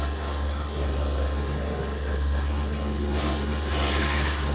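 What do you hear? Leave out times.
Diesel engine of a compact earthmoving machine running steadily with a deep, constant hum, with a handful of brief, sharper noises over it at intervals.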